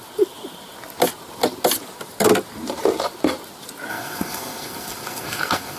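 Scattered light clicks and knocks at irregular intervals, about a dozen in all, the loudest one near the end.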